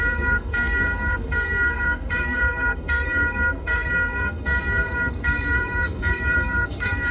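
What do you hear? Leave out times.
Railroad grade crossing bell ringing steadily in an even repeating pattern as a train approaches.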